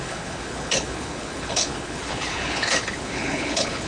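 3D-printed PLA grasshopper-escapement pendulum clock ticking, about one sharp tick a second, its escapement just set running.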